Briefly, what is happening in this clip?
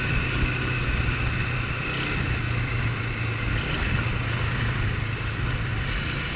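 Polaris ATV engine running steadily under way on a dirt track.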